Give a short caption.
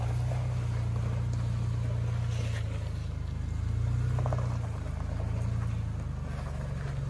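Lifted Chevy Blazer's engine crawling over rocks, its revs rising and falling at low speed, with occasional knocks of tires and underbody on stone.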